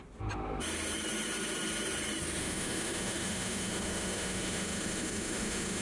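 Milling machine cutting with an end mill while a coolant nozzle sprays at the cutter: a steady spray hiss over a low steady hum from the spindle. It starts about half a second in after two short clicks and cuts off abruptly near the end.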